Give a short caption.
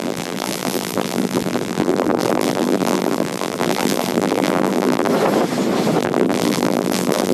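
Passenger train running, heard from an open window: steady rumble and rushing with the clickety-clack of wheels over rail joints.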